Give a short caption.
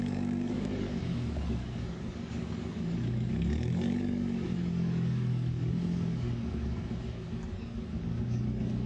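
Modified Suzuki Cultus engine and exhaust while the car is being driven, the engine note rising and falling several times as it speeds up and eases off. The exhaust has a hole that the owner says lets out a cracking sound.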